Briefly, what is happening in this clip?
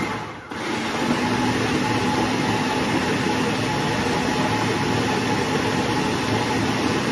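Electric blender running steadily as it purees a smoothie.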